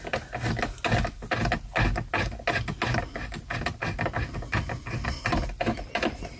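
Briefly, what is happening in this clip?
Phillips screwdriver working the radio's mounting-bracket screws out of a car dashboard: a run of small clicks and ticks, with a few louder clicks now and then.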